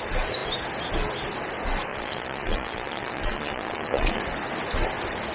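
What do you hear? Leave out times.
Small birds chirping repeatedly in short high calls over a steady rush of fast-flowing river water, with irregular low bumps underneath.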